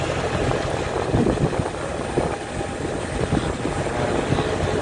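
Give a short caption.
Safari vehicle's engine running steadily as it drives slowly over a washboard dirt track, with several short knocks and rattles from the bumps.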